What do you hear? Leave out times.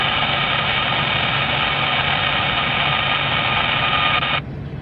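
A burst of radio static.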